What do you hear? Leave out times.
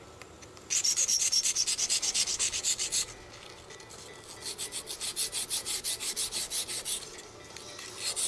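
A small hand-held whetstone scraping in rapid back-and-forth strokes over the rusted steel of a Japanese Yanagiba blade, rubbing off the rust.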